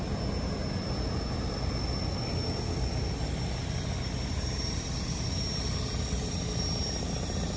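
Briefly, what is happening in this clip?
Steady low engine hum.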